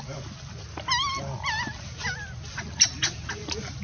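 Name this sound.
monkey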